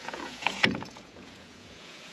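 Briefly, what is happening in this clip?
Irregular knocks, clicks and scrapes of oars and metal riggers being handled and fitted into the oarlocks of a sculling boat, about fifteen sharp knocks spread unevenly with scraping in between.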